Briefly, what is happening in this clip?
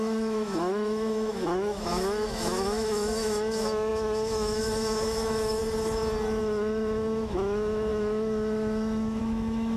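85cc two-stroke dirt bike engine at racing revs, heard from on board.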